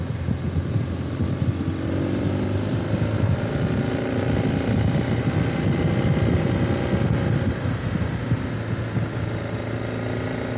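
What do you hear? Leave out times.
Motorcycle engine running steadily at road speed, under a fluctuating rumble of wind on the microphone.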